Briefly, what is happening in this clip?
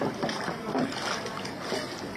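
Water sloshing and splashing around a scuba diver moving chest-deep in a shallow canal, in a run of irregular small splashes.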